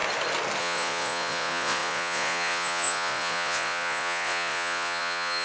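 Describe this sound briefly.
HO-scale model passenger train rolling along the track: a steady running noise of wheels on rail, with a few small clicks at the rail joints.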